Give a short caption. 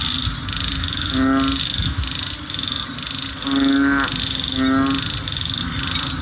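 Frog chorus.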